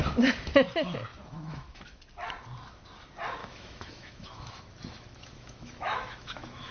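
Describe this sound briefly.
Shetland sheepdog puppies and adult shelties play-fighting: growls, yips and barks mixed with scuffling and the click of claws on a tile floor.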